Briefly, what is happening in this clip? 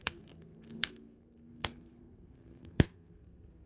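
Flint drill bit being pressure-flaked on a leather palm pad.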